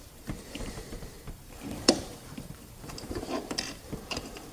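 Ratchet with a 7 mm socket and an end wrench tightening the nut-and-bolt fasteners of a new MAP sensor. Faint, irregular metal clicks and taps, with one sharper click about two seconds in.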